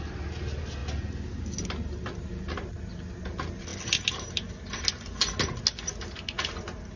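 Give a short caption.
A bunch of keys jangling, with clicks of a key working a door lock.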